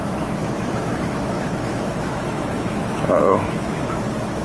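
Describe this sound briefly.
Steady rushing noise of a running reef aquarium's water circulation from its pumps and sump.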